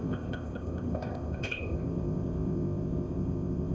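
Whiskey poured from a glass bottle into a champagne flute: a few faint glugs and drips in the first second or two, then quiet room tone.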